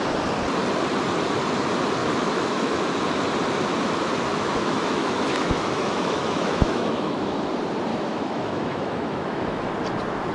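Shallow mountain stream rushing over a rocky, boulder-strewn bed: a steady rush of water. There are a couple of brief knocks about halfway through, and the hiss softens slightly after that.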